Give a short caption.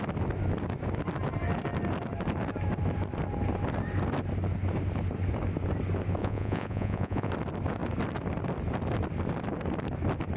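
Wind buffeting the microphone over the steady drone of a motorboat's engine running at speed, with water rushing along the hull and wake.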